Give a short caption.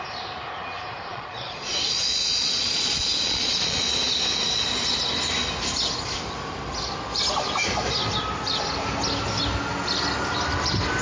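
A Class 66 diesel freight locomotive approaching under power, its two-stroke V12 engine running with a tone that rises slowly.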